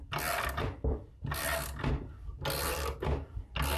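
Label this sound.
ratchet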